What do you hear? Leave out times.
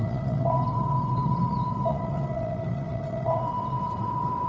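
Diesel-electric locomotive's engine rumbling low and building.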